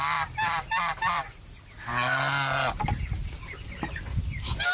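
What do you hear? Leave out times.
Domestic geese honking.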